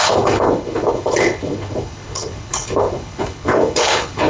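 Light, irregular clicks and taps of small screws and O-rings being handled and set into a metal VESA bracket on the plastic back of a monitor.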